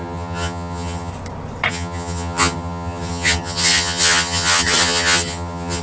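A trading card pack's wrapper being handled and torn open by hand. Two sharp clicks come first, then a run of crinkling and tearing about three and a half to five and a half seconds in.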